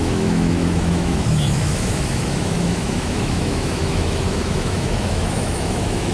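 Diesel coach engines idling close by, a steady low rumble, with a voice starting near the end.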